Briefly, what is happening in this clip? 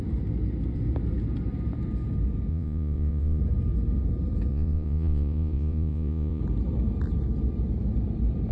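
Jet airliner cabin noise heard from a window seat on the descent to landing. It is a steady, loud low rumble of engines and rushing air, with a faint steady whine above it.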